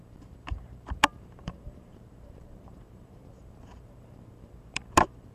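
Sharp clicks and taps of handling noise over a low steady hum: a cluster between about a half and one and a half seconds in, and a louder pair about four and a half seconds in.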